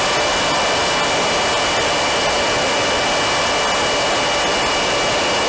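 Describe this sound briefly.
Electric motor of a Wing Wing Z-84 flying wing running at steady throttle, a steady high whine over rushing wind, recorded by the camera on board the plane.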